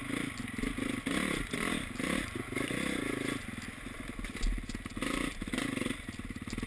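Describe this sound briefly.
Honda CRF four-stroke single-cylinder dirt bike engine, heard from on board while it is ridden hard, revving up and down over and over. Rattling knocks from the rough ground run through it.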